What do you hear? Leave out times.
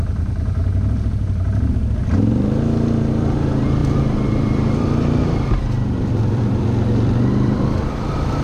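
Quad bike (ATV) engine running under load on rough off-road ground, its note rising and falling with the throttle.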